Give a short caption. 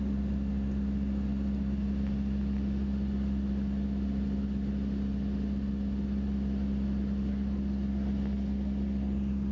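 Steady drone of a single-engine light airplane's piston engine and propeller in flight: one strong steady hum over a deep rumble, with airflow hiss above, unchanging throughout.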